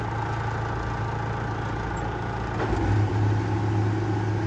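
Tractor engine running steadily while the tractor drives along with a firewood bundler on its hitch; the engine note gets louder about two and a half seconds in.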